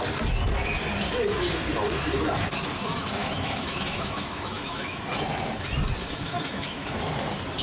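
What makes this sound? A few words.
tweezers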